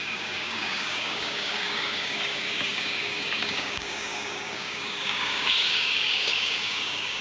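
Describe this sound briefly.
Taski Vento 8 commercial canister vacuum cleaner running while vacuuming a rug: a steady rushing hiss of motor and airflow.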